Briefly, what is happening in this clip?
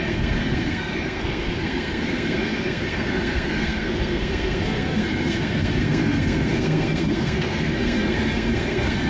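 Passenger coaches of an express train rolling slowly past uphill, wheels clicking over rail joints with a high wheel squeal.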